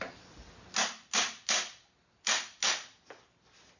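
Small hammer knocking on the wooden stile of a dry-fitted Windsor rocker to drive the unglued joints apart: two quick runs of three sharp knocks, the last knock lighter.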